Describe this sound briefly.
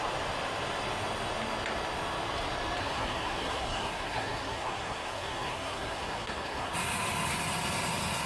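M1A2 Abrams tank moving slowly onto a low-loader trailer: its gas-turbine engine gives a steady whine over a low rumble.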